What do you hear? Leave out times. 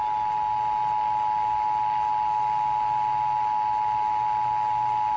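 Emergency Alert System (EAS) signal for a Required Weekly Test coming from an FM radio's speaker. First come the SAME header data bursts.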